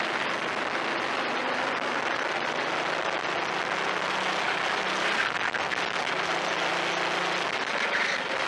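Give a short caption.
Onboard sound of a racing kart's engine being driven hard around a track, its note slowly climbing along the straights and dropping away into the corners, under a steady rush of wind on the microphone.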